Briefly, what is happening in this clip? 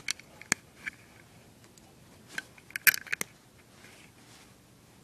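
Plastic Lego bricks being handled and pressed together: irregular sharp clicks of plastic on plastic, with some rustling between them.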